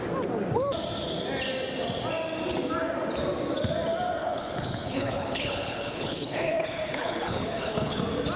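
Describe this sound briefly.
Sounds of a basketball game in a gym: a basketball bouncing on the hardwood court and a few short sneaker squeaks, under continuous indistinct shouting and chatter from players and spectators, echoing in the large hall.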